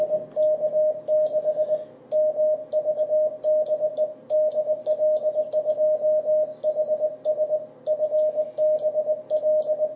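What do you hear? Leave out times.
Ham radio transceiver sounding Morse code (CW): one steady note keyed on and off in rapid dots and dashes, with faint clicks from the Morse key alongside.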